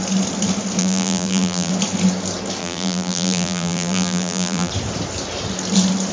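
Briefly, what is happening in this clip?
Tap water running steadily into a stainless steel kitchen sink as the basin is rinsed and scrubbed by hand, with a few short knocks.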